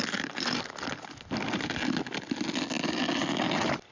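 Close, gritty scraping and rustling of a hand moving over rough lava rock and loose cinders, swelling and fading irregularly, then cutting off abruptly about four seconds in.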